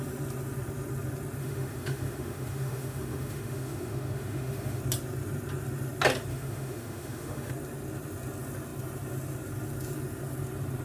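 Steady hum of a Pit Boss pellet grill's fan under the light sizzle of shrimp and skirt steak on the open grate. A few clicks of metal tongs come through it, the sharpest about five and a half seconds in.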